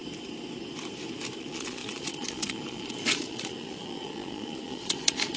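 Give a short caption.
Handling sounds of camp cooking: scattered clicks, crinkles and taps from packaging, plates and a folding aluminium camp oven, over a steady low rushing noise.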